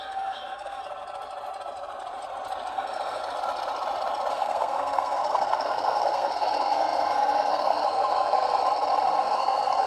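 Sound-equipped HO scale Rapido ALCO PA diesel locomotive model playing its diesel engine sound through its small onboard speaker, steady and growing louder from about three seconds in as the model runs close to the camera.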